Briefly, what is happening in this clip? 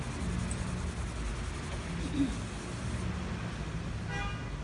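Steady low background hum.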